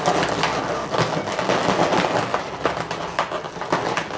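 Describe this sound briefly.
Latex twisting balloons rubbing and squeaking as they are twisted and pressed together by hand, with many irregular sharp creaks and clicks.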